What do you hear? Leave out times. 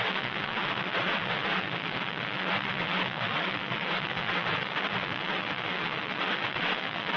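Steady radio static hiss on an open air-to-ground communications loop.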